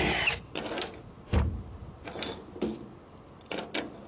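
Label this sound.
power tool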